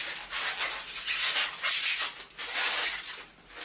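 Hands twisting an inflated 260 latex modelling balloon into pinch twists, the latex rubbing in irregular scratchy bursts.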